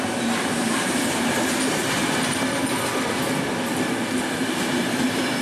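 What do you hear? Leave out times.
Intercity Notte passenger coaches rolling past on the rails, wheels rumbling and clattering over rail joints.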